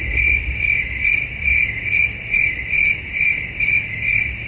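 A cricket chirping steadily, about two high chirps a second, over a faint low hum.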